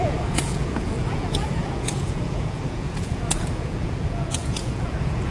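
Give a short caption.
A feathered shuttlecock (đá cầu) being kicked back and forth between two players.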